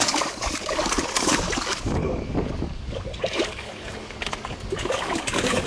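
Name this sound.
water splashing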